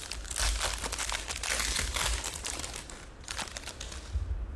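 Foil trading-card pack wrapper crinkling and tearing as it is pulled open. It makes a dense run of crackles that thins out after about two and a half seconds.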